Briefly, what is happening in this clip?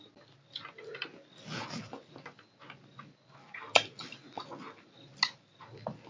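Close-up mouth sounds of eating fish curry by hand: wet lip smacks, sucking and chewing around fish bones, as a string of irregular sharp clicks.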